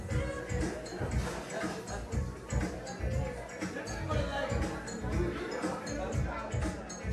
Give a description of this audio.
sweetwater tavern, 400 e congress st, detroit, mi 48226